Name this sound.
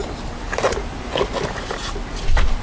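tumbler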